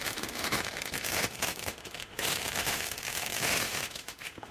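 Clear plastic bag crinkling as hands handle it over a model kit's plastic runners. The crackling is dense and continuous, and eases off near the end.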